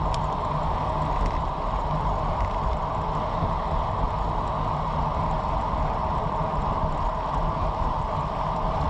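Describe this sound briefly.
Steady rush of wind and road noise on a bicycle-mounted microphone, from a road bike rolling at about 25 mph.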